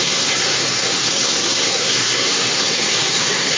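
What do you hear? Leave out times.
A few light clicks and jingles.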